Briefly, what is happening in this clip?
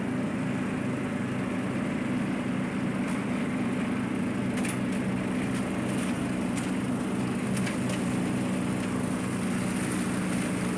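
Murray lawn mower engine running steadily under load while bagging leaves.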